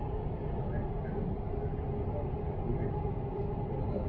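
Dubai Metro train running through an underground tunnel, heard from inside the carriage: a steady rumble with a constant hum under it.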